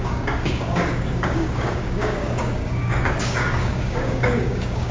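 Table tennis ball clicking sharply off paddles and table in a fast rally, a hit about every half second, over a steady low hum.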